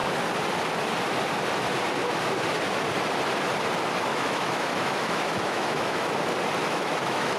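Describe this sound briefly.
Large rockslide pouring down a mountain slope.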